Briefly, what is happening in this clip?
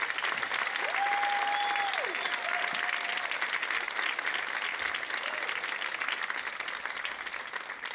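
Audience applauding.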